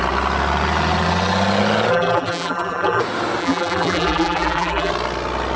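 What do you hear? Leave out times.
400 hp Fendt 824 tractor's diesel engine pulling hard and passing, its pitch rising and falling through the gears, in several takes joined by abrupt cuts.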